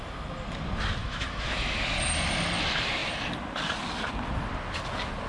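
Street traffic with a heavy vehicle passing close by, over a steady low rumble; a hiss swells about two seconds in and fades a second or so later.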